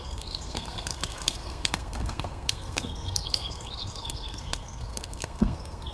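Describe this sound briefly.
Wood fire crackling and popping in a small campfire grill, with birds chirping in short repeated phrases in the background.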